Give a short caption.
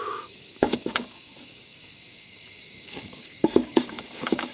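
A steady high hiss throughout.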